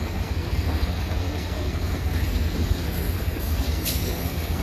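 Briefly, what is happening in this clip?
Freight cars rolling past on a sharp curve: a steady heavy rumble of steel wheels on rail, with high wheel squeal from the curve flaring up several times.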